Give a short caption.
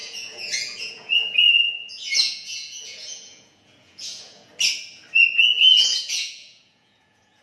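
Caged sooty-headed bulbul (kutilang) singing.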